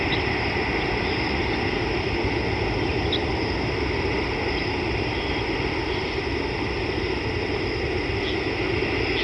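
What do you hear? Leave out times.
Steady chorus of insects, a high continuous chirring, over a low outdoor background hum.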